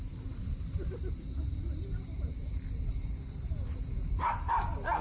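A dog barking in a quick run of about six short barks near the end, over a steady high drone of insects.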